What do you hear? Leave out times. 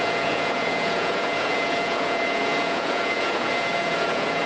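HEMSAW DC8080 bandsaw blade cutting through a pickup truck's steel body.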